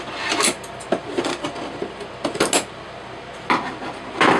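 Scissors cutting the packing tape on a cardboard kit box: a few sharp snips and scrapes, then cardboard rubbing as the lid is slid off near the end.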